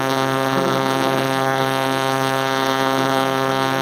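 Steady electrical hum with a stack of even overtones, unchanging throughout.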